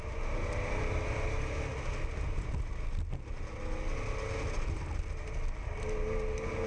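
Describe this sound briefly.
Pontiac Firebird Trans Am engine under hard acceleration, its pitch sweeping up and dropping back again and again as the car accelerates and lifts for turns. It is heard from outside behind the front wheel, over a constant low rumble of wind and tyre noise.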